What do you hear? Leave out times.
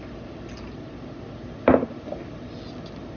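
Water being poured from a glass measuring cup into a plastic cup, a faint steady trickle.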